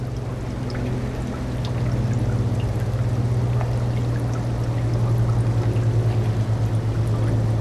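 Water churning and bubbling hard at the surface of an aerated fry tank, a steady splashing with small pops, over a steady low hum.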